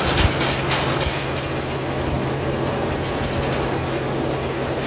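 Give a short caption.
Inside a moving city transit bus.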